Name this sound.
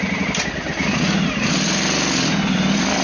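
motorcycle engine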